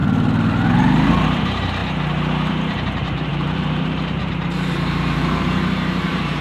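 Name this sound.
sawmill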